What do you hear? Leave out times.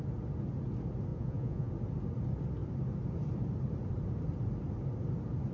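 Steady low drone of an Airbus A330-200 airliner cabin in cruise, engine and airflow noise heard from a passenger seat.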